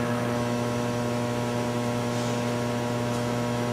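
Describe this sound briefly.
Steady electrical mains hum with several steady overtones, unchanging throughout.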